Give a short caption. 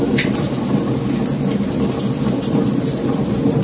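Wood fire burning.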